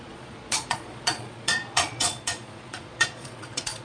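A long-nosed utility lighter worked inside a metal burner cup to light hand-sanitizer gel fuel: a run of about ten sharp clicks, some with a brief metallic ring.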